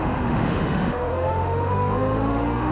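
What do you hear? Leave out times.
Harley-Davidson Pan America 1250 Special's Revolution Max 1250 V-twin being ridden hard, its pitch climbing as it revs and dropping back again and again.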